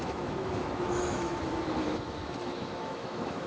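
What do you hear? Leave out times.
JR Kyushu 415 series electric multiple unit running into a station platform and slowing, with a steady running noise.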